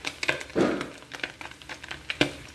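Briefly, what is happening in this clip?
A sardine fritter frying in hot oil in a metal wok, crackling and popping irregularly, with a few louder scrapes of a metal spoon against the pan.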